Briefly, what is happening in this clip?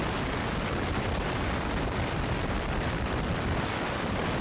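Loud, steady rush of freefall wind blasting over the camera's microphone during a skydive.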